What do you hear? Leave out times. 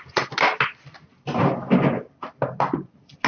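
Crinkling and tearing of packaging as a sealed box of Upper Deck Stature hockey cards is unwrapped and opened.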